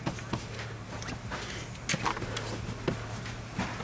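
Several short, sharp taps and knocks from hands handling bedding and a backpack inside a Jeep, over a steady low hum.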